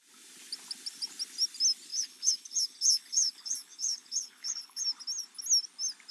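Black guillemot calling: a fast run of thin, high whistled notes, about four a second, over a low steady background noise. It starts about half a second in.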